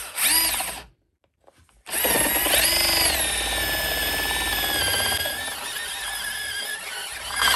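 Bosch UniversalHammer 18V cordless rotary hammer driving a 50 mm Forstner bit into wood. It starts with a few short trigger blips as the motor spins up and down, then runs steadily under load, its pitch sagging and recovering as the bit bites; part of the run is fast-forwarded. It copes with the 50 mm Forstner without major trouble.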